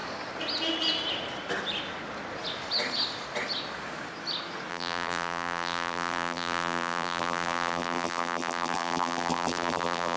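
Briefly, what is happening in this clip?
Small birds chirping.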